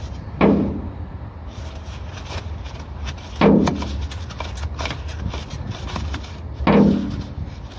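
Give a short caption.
Irregular knocks and clunks, about seven, each with a brief low ring, as a gloved hand works at the A/C high-pressure switch on the aluminium refrigerant line to unscrew it. A steady low rumble runs underneath.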